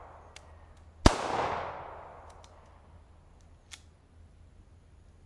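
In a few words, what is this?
pistol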